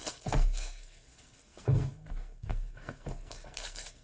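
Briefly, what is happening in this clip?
A cardboard trading-card box being handled and opened on a table: a few sharp knocks.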